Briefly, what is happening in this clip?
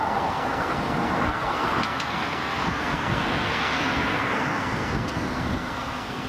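Strong wind buffeting the microphone over the steady roar of a jet airliner's engines on the runway.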